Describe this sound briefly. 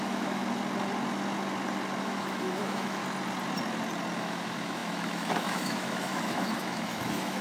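Diesel engine of an L&T Case backhoe loader running steadily while it digs, with a few sharp knocks scattered through.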